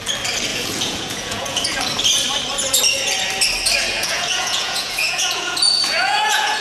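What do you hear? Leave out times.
Live basketball game sound in a gymnasium: the ball bouncing on the court, sharp knocks and clicks, and players' and benches' voices calling out, echoing in the hall.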